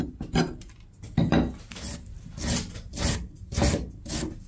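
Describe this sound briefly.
Clinks, scrapes and knocks of metal parts being handled: the gear plate with its two shafts and toothed gears from an old Babcock milk-fat tester being worked out of its iron housing and turned over in the hand.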